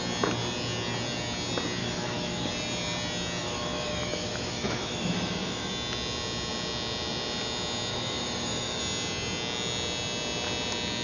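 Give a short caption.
A steady hum and buzz, with a few faint knocks.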